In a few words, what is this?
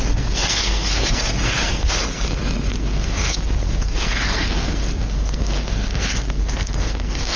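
rubber gloves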